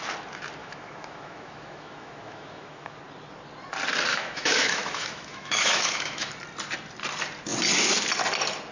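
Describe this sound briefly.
Footsteps crunching and scraping on a gritty, rubble-strewn floor.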